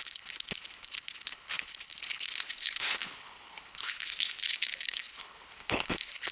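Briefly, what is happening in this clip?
Packaging being crinkled and torn by hand, in several bouts of crackling rustle with short pauses between them.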